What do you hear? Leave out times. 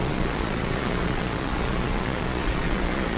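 Steady city street traffic noise from vehicles on the road beside the sidewalk.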